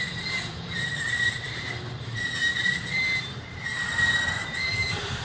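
Double-stack intermodal well cars rolling past with their steel wheels squealing on the rails. A high, wavering squeal comes and goes several times over a low rumble.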